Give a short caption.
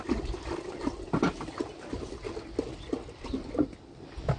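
Scattered light clicks and knocks of a metal cooking pot and its lid being handled and set down on a gas stove's burner grate, with a little rustling.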